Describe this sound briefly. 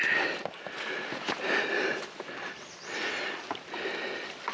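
Footsteps of a person walking through wet ground and brush.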